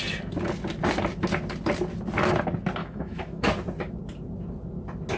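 Crinkling and rustling of a bag of almond flour being handled and set aside, with clicks and knocks of items on a wooden tabletop. The loudest crackle comes about two and a half seconds in, and a sharp knock about a second later.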